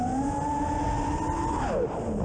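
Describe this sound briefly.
FPV quadcopter's brushless motors spinning 5-inch props on a 7-inch frame, whining in a pitch that rises and falls with the throttle.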